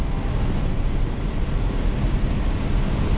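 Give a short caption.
Inside the cabin of a BMW 135i (E82) driven hard on track.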